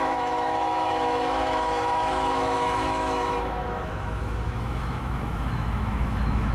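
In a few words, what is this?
locomotive horn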